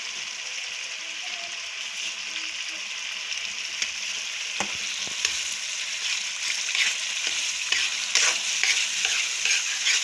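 Boiled urad dal frying and sizzling steadily in hot oil and tomato masala in a wok. A spatula scrapes and clacks against the pan as it stirs, more often in the second half.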